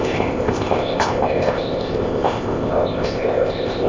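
Station concourse background noise, with hard-soled footsteps clicking irregularly on the floor over indistinct voices.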